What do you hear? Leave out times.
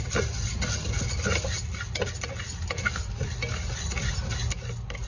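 Wooden spatula stirring split moong dal as it dry-roasts in a metal pressure cooker: a steady scratchy rattle of dry lentils scraped around the pan's base.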